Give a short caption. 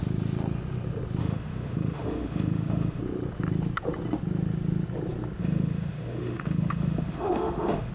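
Domestic cat purring steadily, with a few brief higher-pitched sounds over it.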